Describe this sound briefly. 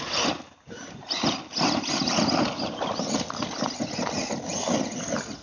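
Electric RC monster truck driving hard across loose gravel: a high motor whine that rises and falls with the throttle, over the crunch and scrabble of tyres on dirt and stones. The tyres are not glued to the rims, so they slip.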